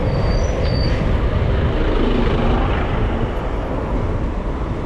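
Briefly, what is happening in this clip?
Wind rushing over the microphone of a riding cyclist's camera, with city road traffic around.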